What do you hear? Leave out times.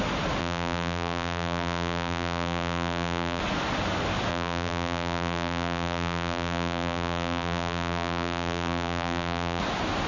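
Waterfall rushing.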